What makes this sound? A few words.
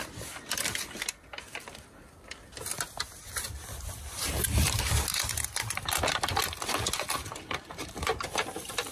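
aluminum tape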